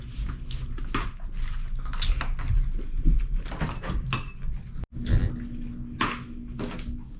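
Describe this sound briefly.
Dishes, pots and cutlery clinking and knocking in irregular sharp clinks, over a low steady hum.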